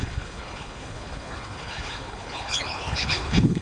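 A steady low rumble on the microphone, with a few faint, short bird chirps near the start and again about three seconds in, and a brief louder rumble just before the end.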